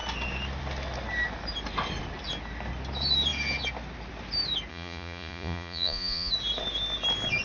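Ford F-450's brakes squealing in wavering high tones as the truck rolls, with mud in the brakes, over a low engine rumble that fades out about halfway through.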